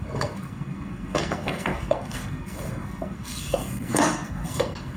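Hot Mom baby bed rail being lifted and handled: light clicks and knocks from its metal frame and plastic hinge brackets, with one louder knock about four seconds in.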